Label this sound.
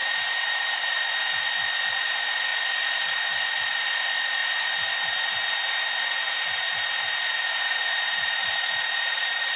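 cooling fan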